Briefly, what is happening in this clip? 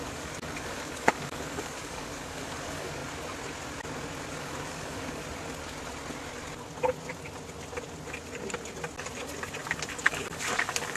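Cabbage manchurian balls frying in hot oil in a nonstick pan.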